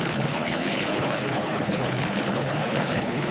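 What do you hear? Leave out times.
Many small demolition derby cars' engines revving together in an indoor arena, a loud, steady din of overlapping engines rising and falling in pitch.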